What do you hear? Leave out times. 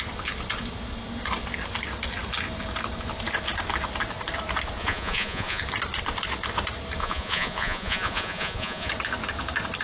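Badger crunching and chewing peanuts: a rapid, irregular run of small crisp clicks and cracks.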